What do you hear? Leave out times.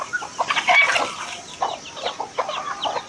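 A flock of native chickens, roosters and hens, clucking on and off while foraging. A few louder calls stand out.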